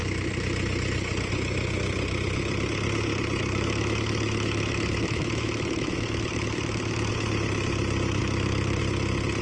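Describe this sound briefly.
Tractor engine running steadily at low revs.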